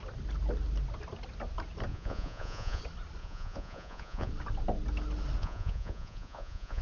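Ambience aboard a small fishing boat on open water: wind rumbling on the microphone, water lapping at the hull, and scattered light knocks. A faint hum comes in briefly about four and a half seconds in.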